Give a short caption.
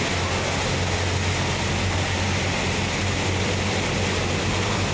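Heavy rain pouring and floodwater rushing on a flooded road, a steady hiss with a low rumble underneath as vehicles wade through the water.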